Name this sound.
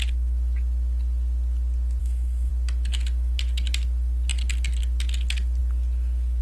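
keyboard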